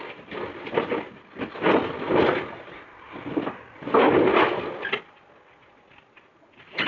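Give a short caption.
Irregular handling noises: rustling, knocks and clatters of parts and tools being moved.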